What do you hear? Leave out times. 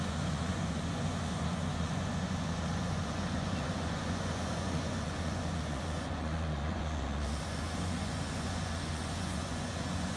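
Large diesel engines of a Terex RH170 front shovel and a mining haul truck running in a steady low drone while the shovel digs and loads.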